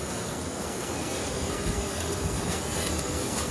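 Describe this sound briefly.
High-speed sheet laminating machine running: a steady mechanical hum and rattle.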